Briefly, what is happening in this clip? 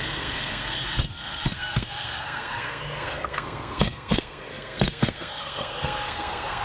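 Pneumatic coil framing nailer firing about six sharp shots into pine blocking, some in quick pairs, over a steady hiss.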